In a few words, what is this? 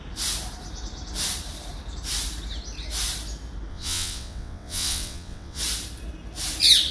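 parakeet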